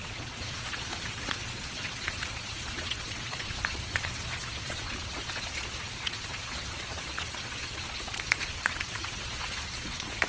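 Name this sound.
rain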